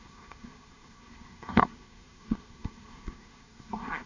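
A few sharp knocks and bumps of handling as a small largemouth bass is reeled in on a spincast rod and lifted out of the water; the loudest knock comes a little under two seconds in, with three lighter ones after it.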